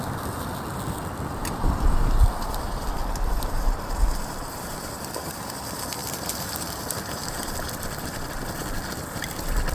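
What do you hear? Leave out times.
Foam pattern burning off as molten aluminum is poured into a sand mold: a steady rushing fire noise with scattered faint clicks, and low rumbles that come and go.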